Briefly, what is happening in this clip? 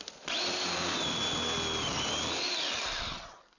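Chainsaw cutting through lilac trunks with a wavering high whine, in two long runs.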